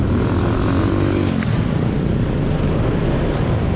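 Motorcycle ride in town traffic: steady engine rumble and wind noise. About a second in, an engine note briefly rises and falls.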